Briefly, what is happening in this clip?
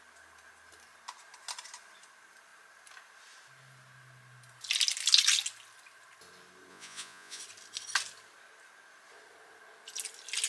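Liquid poured into a frying pan of raw chicken wings in several short splashing pours, sake from a bottle and soy sauce from a ladle, with a few small clicks between them and a faint steady hum underneath. No sizzling.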